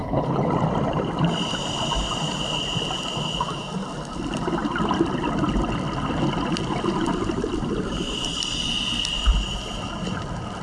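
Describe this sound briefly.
Scuba regulator breathing underwater.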